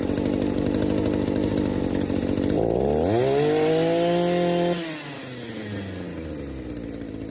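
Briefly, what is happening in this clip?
Echo two-stroke string trimmer engine running steadily after its loose intake manifold was tightened and resealed with a new gasket, curing the vacuum leak that kept it from starting.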